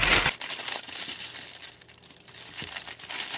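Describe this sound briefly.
Parchment paper crinkling and rustling in repeated bursts as a sandwich is wrapped in it and handled. Before that, a few faint clicks over a low steady hum.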